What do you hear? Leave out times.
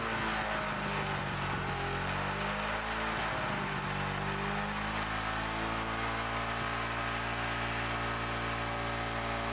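Suzuki Shogun 125's single-cylinder four-stroke engine running.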